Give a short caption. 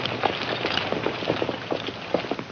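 Many hooves trampling on dirt, a steady, dense patter of hoofbeats with no single beat standing out.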